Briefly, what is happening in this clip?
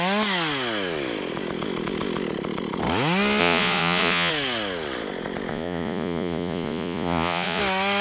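Stihl MS 193 two-stroke chainsaw cutting through small trees and branches.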